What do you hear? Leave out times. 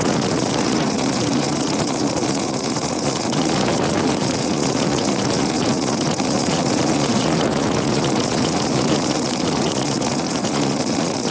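Loud, steady rush of wind buffeting the microphone of a bicycle-mounted camera on a fast downhill ride, mixed with the road noise of the bicycle rolling over asphalt.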